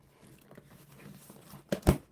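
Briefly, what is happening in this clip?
Packing tape and cardboard being torn off a cardboard shipping box, with crinkling between a few sharp rips.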